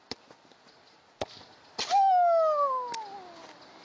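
A football struck with a sharp thud about halfway through, followed at once by a boy's long cry that falls in pitch and fades over nearly two seconds. Two lighter taps of the ball come before the kick.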